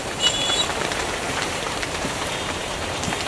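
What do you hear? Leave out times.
Heavy rain falling steadily, a dense even spatter.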